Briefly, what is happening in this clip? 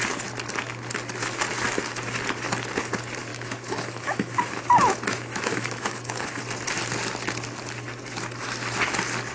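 Newspaper lining a puppy pen crinkling and rustling as six-week-old Maltipoo puppies scramble and play on it.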